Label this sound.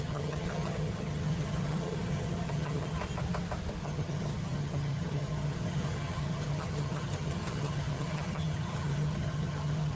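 watch movement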